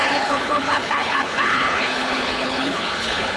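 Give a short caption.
Gondolier singing.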